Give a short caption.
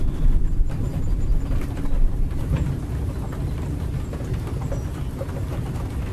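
Steady rain with rolling thunder.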